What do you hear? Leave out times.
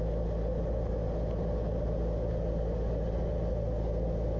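Cessna 172's piston engine and propeller droning steadily, heard inside the cabin.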